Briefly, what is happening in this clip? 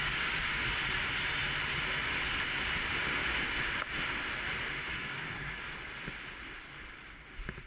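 Steady rushing hiss of wind and skis sliding over snow, picked up by a helmet-mounted action camera while skiing downhill.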